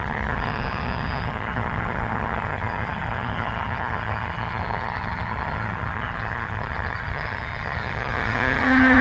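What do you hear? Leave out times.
Motor of a radio-controlled Piper J-3 Cub float plane model running steadily in flight.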